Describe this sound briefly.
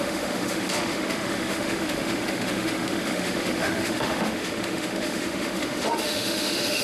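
Power hone running steadily, its honing stones grinding inside a bearing bore of an engine case, with a few sharp clicks.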